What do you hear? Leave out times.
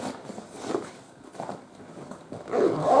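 Fabric tripod carrying bag being handled: rustling and light knocks.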